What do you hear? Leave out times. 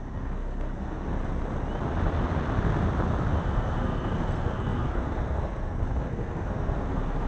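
A large RC model airplane's engine running in flight, recorded from on board and heard under heavy wind rush over the microphone.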